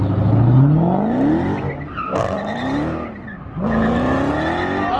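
Muscle car engine revved hard about three times, the pitch climbing steeply and dropping back each time, with tire squeal and a loud noisy burst about two seconds in.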